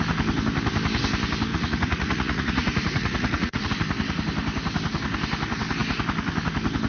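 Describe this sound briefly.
Helicopter heard from inside the cockpit: the rapid, steady beat of the rotor blades over the engine's noise, with a thin high whine.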